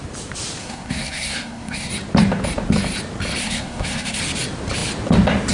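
Felt-tip marker writing on flipchart paper: a run of short, faint scratchy strokes as a word is written by hand, with a few knocks in between, the loudest near the end.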